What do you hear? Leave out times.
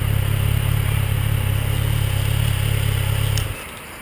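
Motorcycle engine running low and steady as the bike rolls to a stop.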